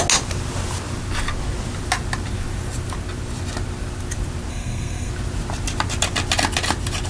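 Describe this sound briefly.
Thin metal tool scraping and chipping pressed eyeshadow out of the pans of a plastic compact, a dry crumbly scratching. A few quick runs of sharp ticks and taps stand out as the loudest sounds.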